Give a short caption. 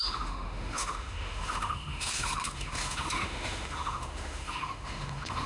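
Birds calling.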